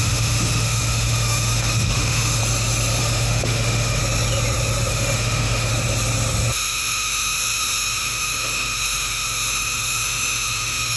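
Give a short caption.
A steady chorus of forest insects over the low rumble of an SUV's engine as it crawls slowly down a rough dirt trail.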